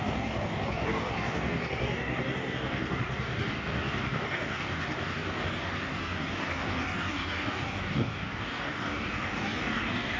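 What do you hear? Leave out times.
Military helicopters running loud and steady.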